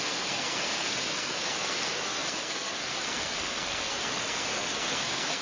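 Steady rushing of a mountain stream, an even noise with no breaks.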